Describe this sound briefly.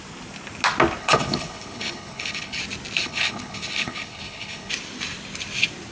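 Gloved hands handling a plastic JBL Tune 510BT headphone headband while feeding a thin wire through its channel: faint rubbing and light ticks.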